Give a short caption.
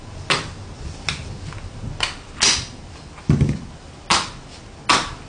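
Tegu magnetic hardwood blocks clacking as they snap onto other blocks one at a time: about ten sharp clicks at uneven intervals, two of them with a duller knock.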